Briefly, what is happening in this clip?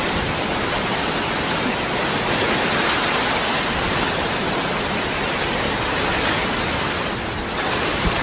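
Waterfall rushing steadily: an even, unbroken wash of falling-water noise.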